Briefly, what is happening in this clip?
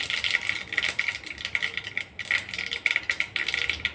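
Seeds crackling and popping in hot sesame oil in a wok as a tempering fries.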